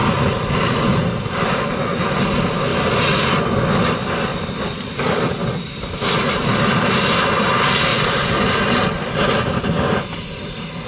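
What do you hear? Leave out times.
Cutting torch hissing steadily as it burns through the steel bolts holding a dump bed to a truck frame.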